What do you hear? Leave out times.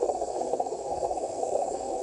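Radio-controlled model trucks running, a steady rattling drone.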